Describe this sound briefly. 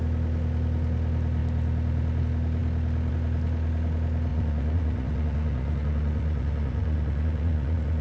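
Takeuchi TCR50 tracked carrier dumper's diesel engine running steadily at a low, even pitch while the raised dump bed slews round on its turntable.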